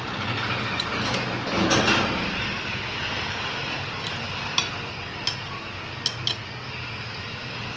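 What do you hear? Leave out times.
Sharp irregular metal clicks and clinks of a spanner working the top nut of a coil-spring rear shock absorber as the top mount is tightened down, over a steady background hum.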